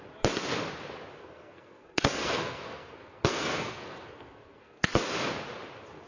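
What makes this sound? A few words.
firework cake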